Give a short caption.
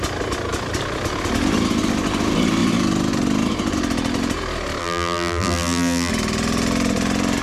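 Dirt bike engine running while riding down a rough wooded trail, with short bursts of throttle a few times.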